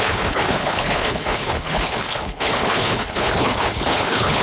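Packaging crinkling and rustling continuously in the hands as a pair of sandals is unwrapped.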